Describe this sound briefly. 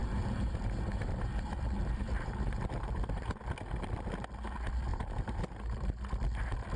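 Loud, steady wind rumble and rattle from a camera mounted on a bike speeding down a rough dirt trail, with a few sharp knocks from bumps.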